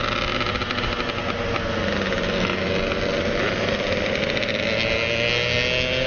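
Two-stroke motorcycle engine running under way, its note dipping slightly and then climbing steadily through the last few seconds as the bike accelerates.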